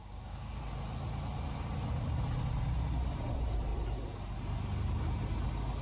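Heavy truck's diesel engine and road noise heard from inside the cab while driving, a steady low rumble that builds over the first couple of seconds as the truck gathers speed.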